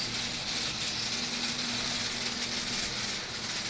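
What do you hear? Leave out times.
Electric garage door opener running as it raises a sectional garage door along its tracks.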